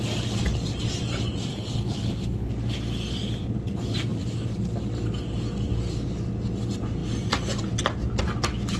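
Mealtime sounds of hands picking food from a plate and white clamshell takeout containers: light rustles and handling noises over a steady low hum, with a run of sharp clicks and taps near the end.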